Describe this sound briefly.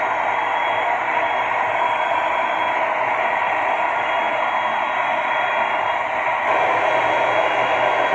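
Revlon One-Step hair dryer and volumizer (a hot-air brush) running steadily: a continuous rush of blown air with a fan-motor whine.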